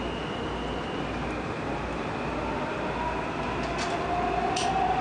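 Metro railcar heard from inside the car as it pulls out of the station and gathers speed. Steady running noise throughout; from about three seconds in, a whine from the traction motors rises in pitch as the train accelerates, with a couple of sharp clicks near the end.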